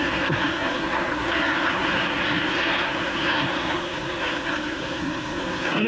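Steady rushing of wind and rain from a night storm, with a louder wavering sound rising right at the end.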